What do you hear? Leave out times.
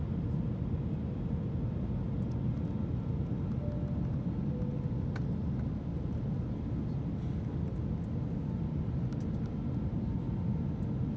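Steady cabin noise of an Airbus A321-200 on approach with flaps extended: a low, even rumble of engines and airflow, heard from inside the cabin behind the wing.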